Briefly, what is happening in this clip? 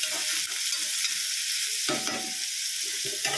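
Chopped onion, green chillies and curry leaves sizzling in hot oil in a pan, with a utensil stirring, scraping and tapping against the pan.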